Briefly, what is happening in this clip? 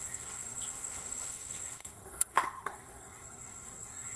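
Insects singing in a steady, high-pitched drone.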